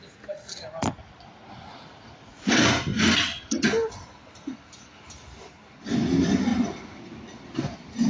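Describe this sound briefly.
Door of a Ram TRX pickup being opened and the cab entered: a few sharp latch clicks and knocks with short rustling bursts in between.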